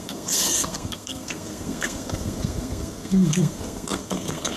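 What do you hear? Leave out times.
Close-up kissing and nuzzling against a hairless cat: repeated lip smacks and small clicks, a couple of brief breathy bursts, and a few short low hums.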